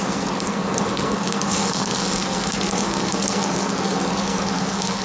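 Chicken gilafi kebabs frying in butter, a steady sizzle with small crackling pops.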